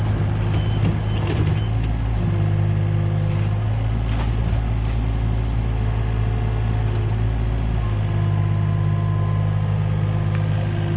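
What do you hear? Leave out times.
IHI 30VX mini excavator's diesel engine running steadily under digging load, with whining tones that step up and down in pitch as the boom and bucket are worked.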